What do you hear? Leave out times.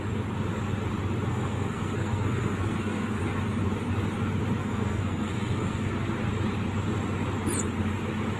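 Diesel engine of a BOMAG BC772 landfill compactor running steadily, a deep even drone.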